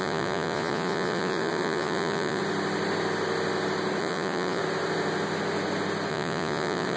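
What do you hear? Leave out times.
Cassava starch processing machinery running: an electric gear motor drives the rollers of a machine pressing wet cassava pulp. It makes a steady, loud mechanical hum with a held tone in it.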